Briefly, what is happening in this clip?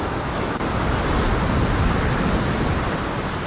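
Surf: waves breaking and washing in, mixed with wind.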